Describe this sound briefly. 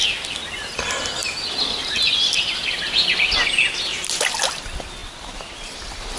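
Small birds singing, a busy run of high, quick chirps and warbles.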